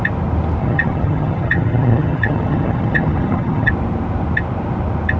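Tesla Model 3's left turn-signal indicator ticking at an even pace, about three ticks every two seconds, over a low steady hum in the cabin.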